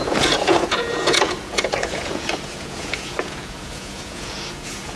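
Scattered light clicks and rustles of fabric and sewing-machine parts being handled as the stitched piece is taken out from under the needle, mostly in the first couple of seconds, then faint room tone.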